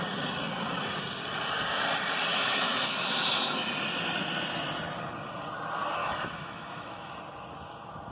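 Small turbine engine of a radio-controlled model jet running as the plane taxis: a steady rushing hiss topped by a thin high whine. The whine drops slowly in pitch and the sound fades over the second half.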